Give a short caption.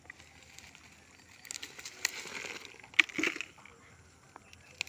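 Soil and fibrous roots of a freshly dug wild turmeric (kasthoori manjal) clump rustling and crackling as it is handled by hand, with a few sharp knocks.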